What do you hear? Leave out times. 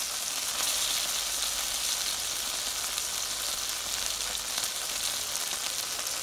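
Wagyu ribeye steak sizzling in hot fat in a cast-iron skillet.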